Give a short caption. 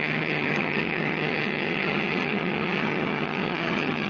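Model passenger cars rolling along three-rail O gauge track: a steady metallic rumble of small wheels on the rails with faint clicks.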